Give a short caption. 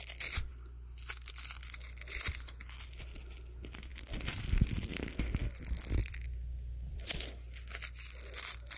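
Velcro being ripped apart again and again in short crackling bursts, with brief pauses between.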